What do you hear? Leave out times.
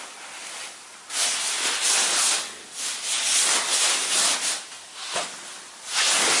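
Clothing rustling.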